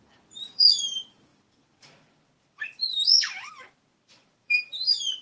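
African grey parrot whistling and chirping: three short bursts of high, sliding whistles about two seconds apart, the first and last much alike.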